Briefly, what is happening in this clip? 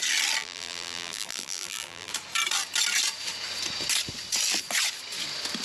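Bricklaying trowel work: a steel trowel scraping and cutting mortar and tapping London bricks down into their bed, heard as an irregular run of short scrapes and knocks.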